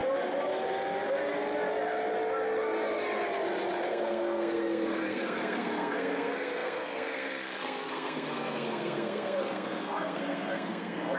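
Modified stock car race engines running at speed around the oval as the cars take the checkered flag. Their pitch glides up and falls away as the cars pass, most clearly about halfway through.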